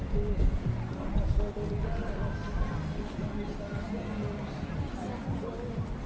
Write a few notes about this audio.
Marché au puces Stade Strasbourg-Neudorf, déambulation, enregistrement Zoom H4N